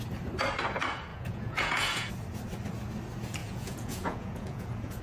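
Close-miked eating noises, with two loud, rough bursts about a half and one and a half seconds in, and a few small clicks of dishes and cutlery.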